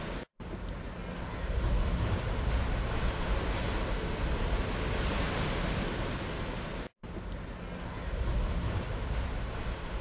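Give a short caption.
Breaking surf and foaming whitewater rushing steadily, with wind buffeting the microphone.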